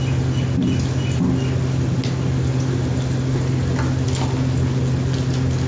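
Sliced onions sizzling and crackling in hot oil in a large aluminium pot, over a steady low hum. Two short knocks sound about a second in.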